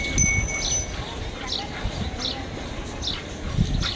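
Milk squirting by hand into a steel bucket in regular strokes, slightly more than one squirt a second. A brief high ringing tone sounds near the start.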